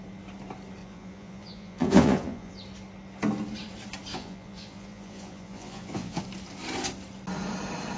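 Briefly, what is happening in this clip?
Scattered knocks and clicks of objects being handled.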